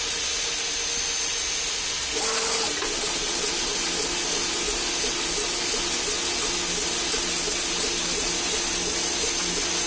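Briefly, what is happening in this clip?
3D printer's cooling fans humming steadily.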